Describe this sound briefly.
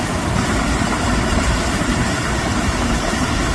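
Stream water rushing and churning over rocks in white-water rapids, a steady, unbroken rush of water.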